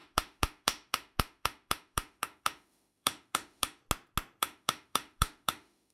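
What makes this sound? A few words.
hammer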